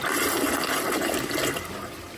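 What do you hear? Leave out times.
American Standard Glenwall toilet flushing a shop rag down.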